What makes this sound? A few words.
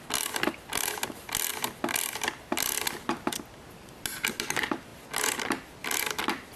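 wrench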